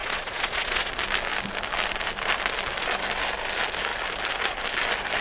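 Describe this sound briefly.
Bubble wrap being rolled over by a car tyre, its bubbles popping in a dense, rapid crackle like rain.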